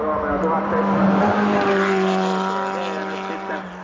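Rally car passing at speed on a gravel stage, its engine held at a high, steady note, with gravel and tyre noise loudest in the first two seconds.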